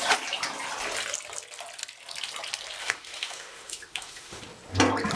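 Water running from a bathtub tap into the tub, with scattered small clicks and a louder thump about four and a half seconds in.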